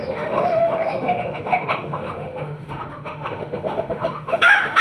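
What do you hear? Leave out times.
Pelung, Bangkok and ketawa roosters crowing loudly in turn, several crows in all.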